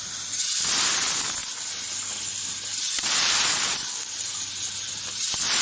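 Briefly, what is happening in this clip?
Vertical grain packing machine running through its bagging cycle.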